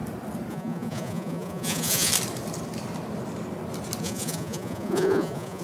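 Thin plastic shopping bag rustling and crinkling in short, faint bursts as cats nose at it, with a cluster of light ticks about three and a half seconds in. A brief low sound about four and a half seconds in.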